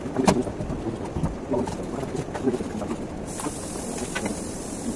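Light, scattered knocks and clicks of bamboo poles and hand tools being handled, with a sharper click about half a second in. A steady high hiss starts abruptly about three and a half seconds in and runs for about two seconds.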